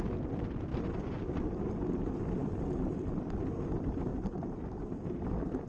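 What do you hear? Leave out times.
Wind buffeting a moving action camera's microphone as a fat bike rolls fast down a dirt and gravel track, with the low rumble and hum of its wide knobby tyres and scattered knocks over bumps.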